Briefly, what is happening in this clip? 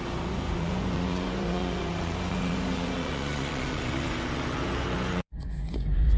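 Riding zero-turn lawn mower engine running steadily under load as it mows, its pitch wavering slightly.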